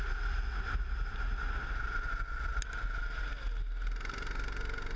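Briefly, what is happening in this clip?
Go-kart engine running hard at a steady, high note with small rises and falls through the corners, with a constant deep wind rumble on the onboard microphone.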